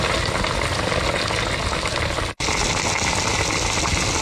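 Broth boiling in a large iron wok, a steady bubbling with fine crackles; it cuts out for an instant about two and a half seconds in.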